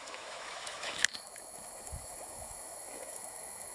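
Shallow rocky creek running, a steady wash of water over stones. About a second in there is a sharp click, after which a faint steady high tone runs on, and there are a couple of soft low bumps.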